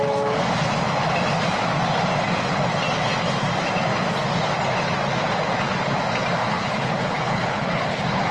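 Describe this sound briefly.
Long passenger train running along the line, a steady rumble of wheels and coaches.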